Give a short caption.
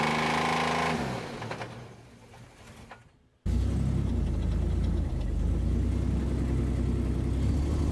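Blown GM 4.3-litre V6 van engine revved with the hood open.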